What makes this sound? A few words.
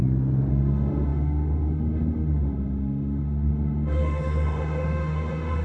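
car horn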